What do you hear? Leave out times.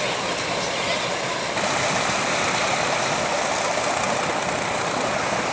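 A boat engine running steadily, mixed with water and wind noise.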